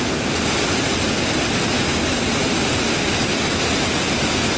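Water of Leith pouring over a broad weir: a loud, steady rush of falling water.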